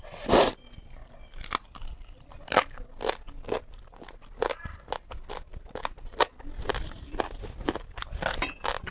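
Close-miked chewing and crunching of fried fish: a string of irregular sharp crackles and wet mouth clicks, with one loud crunch about half a second in.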